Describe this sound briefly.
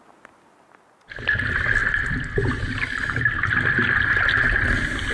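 Water gurgling and sloshing around a diver in an ice hole.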